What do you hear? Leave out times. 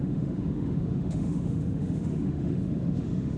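Jet airliner cabin noise during the climb after takeoff: a steady, deep roar of engines and rushing air heard from inside the cabin by the window.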